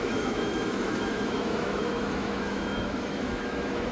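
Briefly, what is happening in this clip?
Holz-Her Streamer 1054 edgebander running: its unit motors give a loud, steady whir with a constant hum, broken by a few short clicks.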